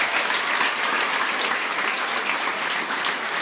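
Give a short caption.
Crowd applauding a player's introduction.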